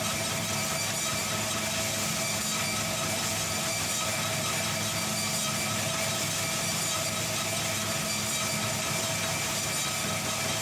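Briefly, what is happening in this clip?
Easy Up power treadmill running at a steady speed, its motor giving a constant whine over the hum of the moving belt.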